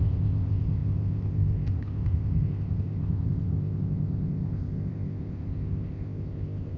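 Low, steady rumble of a motor vehicle's engine, swelling a little midway.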